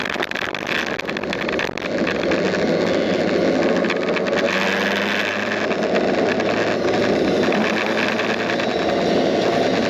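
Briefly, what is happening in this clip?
Motorcycle engine running and road and wind noise on a bike-mounted camera while riding along at road speed, a steady loud rush.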